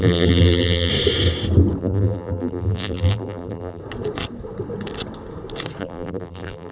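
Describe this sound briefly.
Underwater sound through a diver's camera: a muffled rush and rumble of moving water.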